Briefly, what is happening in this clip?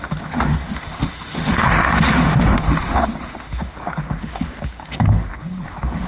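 Ocean water sloshing and splashing against a kayak's bow close to the camera as it moves through surf and swell.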